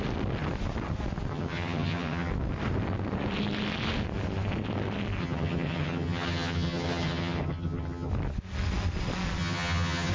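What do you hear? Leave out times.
Quadcopter's electric motors and propellers buzzing steadily, the pitch stepping up and down as the drone manoeuvres, with wind rushing over the microphone.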